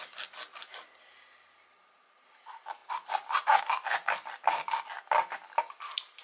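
A knife sawing slits into the skin and flesh of a whole croaker on a wooden cutting board, in quick repeated strokes. The strokes come in two runs, with a pause of about a second and a half between them.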